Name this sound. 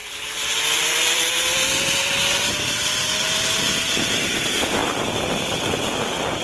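zipline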